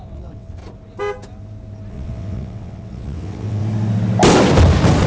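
Ambulance engine running and pulling away, with one short horn toot about a second in. Near the end a sudden loud burst of noise, the loudest sound here.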